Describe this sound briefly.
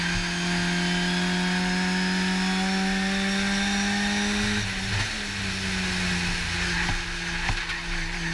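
Race car engine heard from inside the cockpit, running at steady high revs in fifth gear over road and wind noise.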